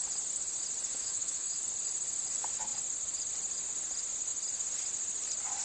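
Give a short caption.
A steady, high-pitched chorus of crickets trilling, with a fine, even pulse.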